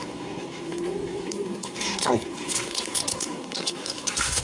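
Scattered light metal clicks and clinks of small steel shift-rail pieces being worked off the shafts of a manual transmission and set down on cardboard, with one louder clack a little past two seconds in.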